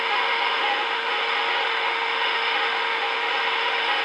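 Steady receiver hiss from an RCI 2970 N4 10-meter radio's speaker, turned up loud, with a faint steady tone running through it. This is the radio's background noise during a sensitivity check, with only a very weak test signal at its input.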